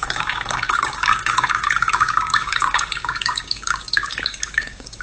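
Jasmine tea trickling in a thin stream from a glass teapot into a glass mug, thinning to a sparser dribble about three seconds in.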